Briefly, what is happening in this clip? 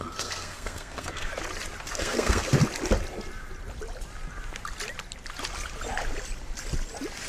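A hooked trout splashing at the surface as it is played in and drawn into a landing net, with short pitched calls now and then.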